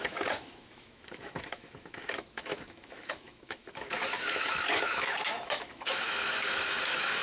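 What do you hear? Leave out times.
Sony SL-100 Betamax VCR's tape mechanism at work after power-on: stretches of motor whirring and gear noise broken by sharp clicks as the cassette loads and the tape threads.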